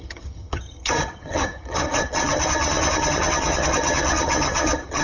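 Electric starter cranking an old Johnson 90 hp V4 two-stroke outboard for about four seconds, starting sharply a little over half a second in and stopping near the end, with a steady grinding whine. The engine does not catch.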